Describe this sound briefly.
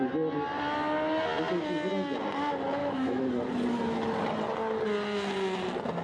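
Fournier Marcadier Barquette FM01 kit car's engine revving hard and easing off again and again as it weaves through a tight cone course, the pitch climbing under throttle and falling on the lift.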